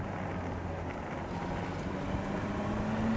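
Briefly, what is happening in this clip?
Car driving at road speed, heard through an outside-mounted camera: a steady rush of wind on the microphone and tyre noise, with the engine faint underneath.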